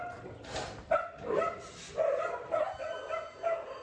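A pack of Bắc Hà dogs barking and yipping together in a dense, overlapping chorus of short high calls, excited at being let out to run.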